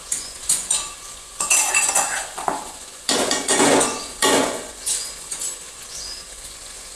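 A steel ladle stirring chopped brinjal, tomato and chilli in a steel pot on a gas burner: a run of uneven scraping strokes with metal clinks against the pot, over a light sizzle.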